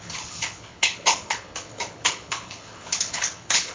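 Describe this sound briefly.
Crinkling and crackling of a plastic drink-mix packet as its powder is shaken out over a glass: a string of short, irregular crackles.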